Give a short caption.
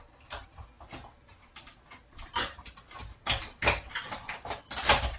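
Irregular knocks, taps and clicks of a motorized roller shade's headrail and its mounting brackets being handled and pushed into place against the top of a window frame.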